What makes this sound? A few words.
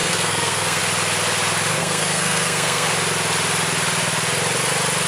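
dirt bike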